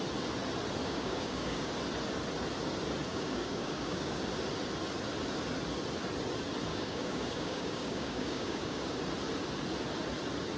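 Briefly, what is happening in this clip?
A steady, loud rushing noise as a rake of empty steel cane bins rolls away along the narrow-gauge cane tramway.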